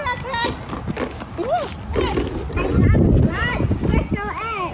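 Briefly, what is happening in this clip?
Several children's voices calling out and exclaiming in short rising and falling bursts on an open lawn, with no clear words.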